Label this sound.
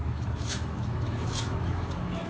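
knife chopping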